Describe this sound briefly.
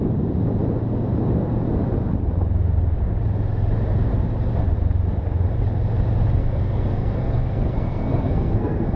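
Heavy wind rush on the microphone of a camera riding a moving motorcycle, over the motorcycle engine's low, steady drone.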